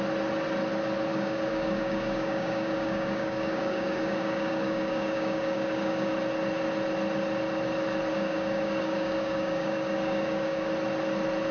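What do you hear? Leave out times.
Bridgeport milling machine running steadily with a drill in its chuck boring a grub-screw hole into a metal bush. It gives an even, pitched mechanical hum.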